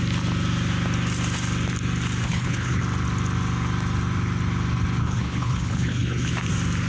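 Generator engine running at a steady speed, a constant hum with a light hiss over it.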